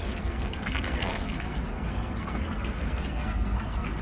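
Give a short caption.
Low, uneven rumble of wind buffeting the microphone, with a few faint rustles and clicks from hands handling plastic packaging and a small plastic accessory.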